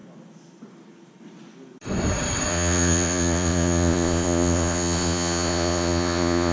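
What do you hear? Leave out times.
A train running loud, with several high steady screeching tones from its wheels on the rails.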